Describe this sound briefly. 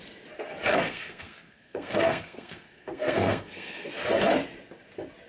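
Steel blades shaving wood from a wooden handle blank.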